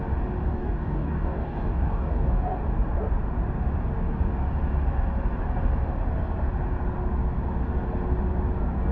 steady flow of water, slightly waved with southwestern winds, traffic hum from left and right side
Maribor, Slovenia, 2 September 2013